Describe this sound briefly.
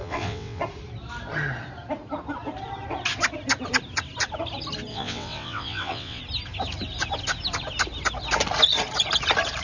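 Chickens and chicks clucking and cheeping, a dense stream of short high cheeps over lower clucks.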